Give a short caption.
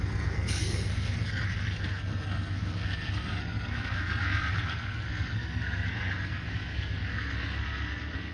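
Amtrak P42 diesel locomotive at the rear of a departing train passing close and pulling away, its engine giving a steady low rumble under wheel-on-rail noise. It fades slowly as the train recedes.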